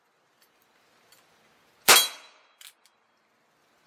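A single shot from a Heritage Rough Rider .22 rimfire single-action revolver about two seconds in, loaded with subsonic .22 rounds, with a short decaying tail. A fraction of a second later comes a brief clang of the bullet striking a steel target.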